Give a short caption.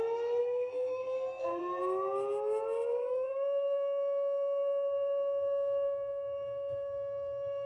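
Thunderbolt 1000 and Whelen 2810 sirens sounding the Alert signal, a steady tone.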